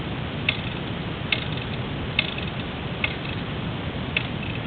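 Sharp mechanical clicks about once a second from a flooded four-stroke dirt bike's kickstarter as it is kicked over again and again without the engine catching, clearing out the flooding.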